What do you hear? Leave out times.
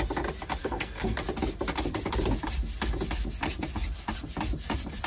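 Black plastic sink drain trap being hand-tightened and worked at its slip-nut joints: rapid, irregular clicking and rubbing of plastic on plastic.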